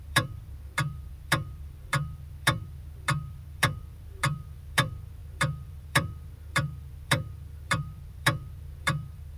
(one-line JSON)
{"title": "Meadow Way, Didcot, UK - pendulum wall clock ...", "date": "2021-05-07 06:00:00", "description": "pendulum wall clock ... olympus ls 14 integral mics ... inside the casing with the door shut ... the clock is possibly 100+ years old ... recorded on possibly my last visit to the house ...", "latitude": "51.60", "longitude": "-1.26", "altitude": "74", "timezone": "Europe/London"}